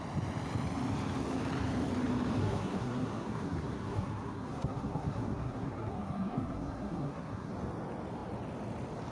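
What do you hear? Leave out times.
Road traffic: cars and a city bus driving past on a slushy winter road, a steady rush of tyre and engine noise.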